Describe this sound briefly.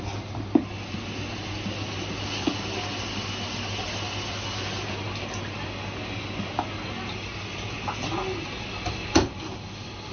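Chinese cleaver chopping marinated goose on a plastic chopping board.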